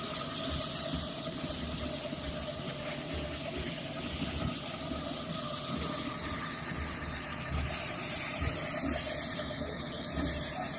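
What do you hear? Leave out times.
Electric concrete power trowel with a float disc running on a vacuum-dewatered concrete slab: a steady hiss over a steady motor hum.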